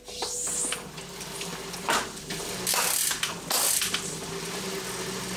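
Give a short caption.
Road bike on a Wahoo KICKR ROLLR smart roller trainer as the rider mounts and starts pedalling.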